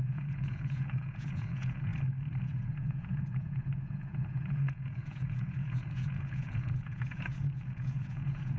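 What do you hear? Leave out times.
Bicycle riding along a paved path, picked up by a camera worn on the rider: a steady low rumble of wind and ride vibration on the microphone, with frequent small rattling clicks.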